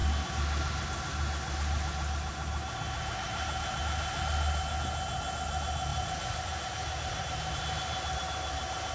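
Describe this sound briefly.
A 1500 W direct-drive brushless gearless hub motor spinning a bike's rear wheel freely at a steady speed. It gives a constant high whine over a hiss, with an uneven low rumble underneath.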